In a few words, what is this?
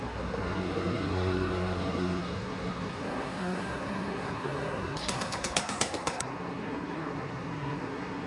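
traffic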